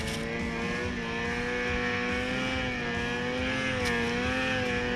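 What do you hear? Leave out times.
Snowmobile engine running hard at high revs while riding, its pitch wavering and dipping briefly several times as the throttle is eased and reopened.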